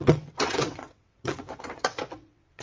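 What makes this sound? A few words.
hand tools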